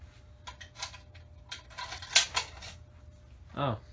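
A series of short, sharp metallic clicks and rattles, densest about two seconds in, with no alarm horn sounding.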